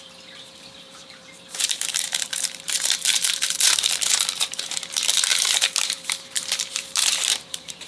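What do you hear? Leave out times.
A 2021 Topps Chrome baseball card pack's wrapper being torn open and crinkled by hand.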